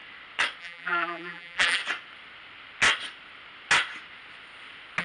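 Five sharp knocks about a second apart from a nearly empty bottle of leave-in conditioner being shaken and knocked to get the last product out, with a short hummed voice sound after the first.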